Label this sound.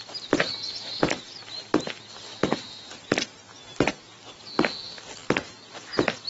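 footsteps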